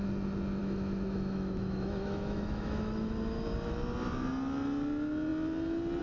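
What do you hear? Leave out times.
Yamaha R6 sport bike's inline-four engine at track speed, heard from an onboard camera. Its note climbs and falls slowly with the throttle.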